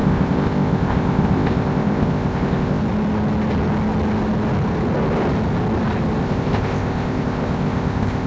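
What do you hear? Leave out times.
Running noise inside a 103 series electric train carriage: the steady hum of the traction motors and gearing over the rumble of the wheels on the rails. The pitch of the hum shifts slightly a few times.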